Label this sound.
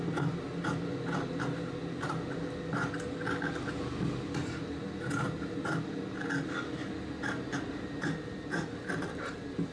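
scissors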